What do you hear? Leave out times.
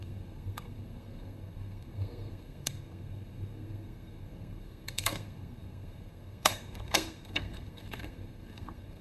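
Scattered sharp clicks and taps of fingers and fingernails handling a Sony Z5 Compact's bare frame with its display removed. About ten clicks.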